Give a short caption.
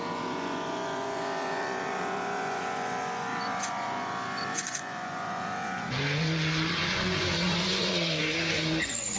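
Off-road trial 4x4 engines revving up and down as they labour up a steep slope.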